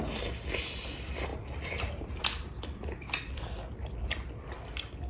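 Close-miked mouth sounds of someone eating: chewing with irregular crunches and clicks.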